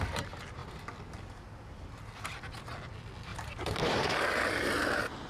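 Skateboard on a wooden ramp: a few sharp clacks of the board at the start, then the wheels rolling quietly, and a loud rush of the wheels across the ramp from about four seconds in, lasting about a second and a half.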